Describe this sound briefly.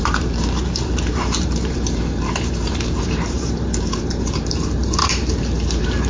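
Husky puppy chewing a raw chicken neck, with irregular sharp crunches and cracks of bone and gristle between her teeth.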